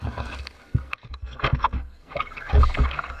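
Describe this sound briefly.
Pool water splashing and sloshing close by, with gurgling and irregular splashes as the water churns around a swimmer at the surface.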